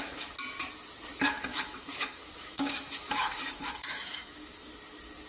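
Perforated steel spatula scraping and stirring thick onion-tomato paste with mint leaves around an aluminium pressure cooker, in about eight quick strokes over a steady sizzle of frying in oil. The stirring stops about four seconds in, leaving only the sizzle.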